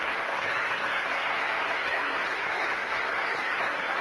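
Audience applauding: steady, dense clapping of a roomful of people.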